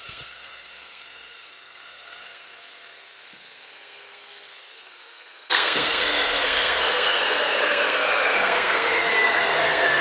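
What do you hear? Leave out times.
Evolution S355CPLS 14-inch dry-cut metal chop saw with a carbide-tipped blade, after a cut in steel tube.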